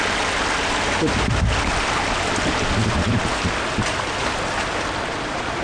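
Steady rushing of a fast-flowing river.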